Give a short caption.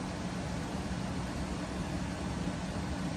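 2019 Carrier Performance Series 80% gas furnace running steadily with its five burners lit: a steady low hum and rumble from the draft inducer fan motor and the burner flames, all components working properly.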